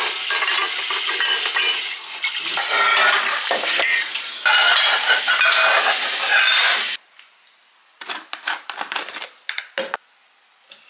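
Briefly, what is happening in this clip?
Plastic food-storage containers and kitchenware being handled: scattered clacks, knocks and lid clicks.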